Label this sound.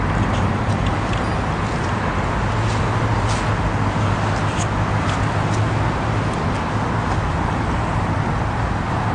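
traffic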